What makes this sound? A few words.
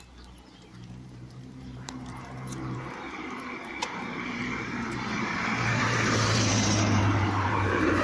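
car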